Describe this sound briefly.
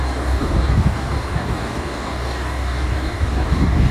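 Scania R480 truck's diesel engine running steadily while it powers the Palfinger PK 42502 loader crane as the boom telescopes out.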